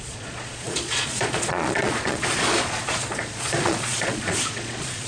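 Scattered rustling and knocking handling noises over a steady low hum, with one louder knock a little under two seconds in.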